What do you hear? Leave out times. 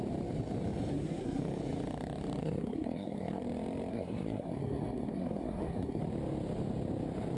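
Off-road motorcycle (dirt bike) engine running hard, its pitch rising and falling again and again as the throttle opens and closes.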